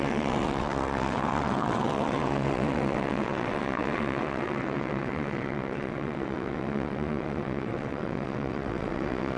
Recorder during the flypath closure week due to the ash cloud.
Recorder: Edirol R4 Pro
Microphones: Oktava MK-012 in Bluround® setup
Greater London, UK